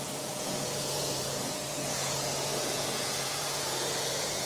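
Kranzle pressure washer jet rinsing foam off a car wheel and tyre: a steady hiss of spraying water with a low hum underneath.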